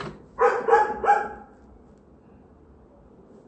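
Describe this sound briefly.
A dog barking.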